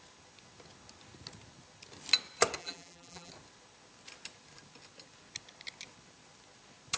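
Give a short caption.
Scattered light metal clicks and knocks of an aluminum handlebar being set into snowmobile handlebar riser clamps.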